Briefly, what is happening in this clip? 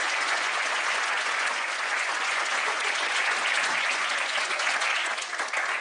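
A large audience applauding steadily.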